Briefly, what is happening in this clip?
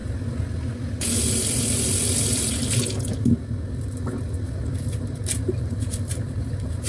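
Kitchen tap running into a sink in three short spells.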